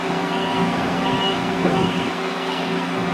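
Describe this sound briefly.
Forklift engine running and changing pitch as it works.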